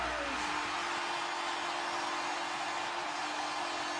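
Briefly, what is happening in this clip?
A steady, even rushing noise, like static or a small motor's hiss, with a low steady hum beneath it.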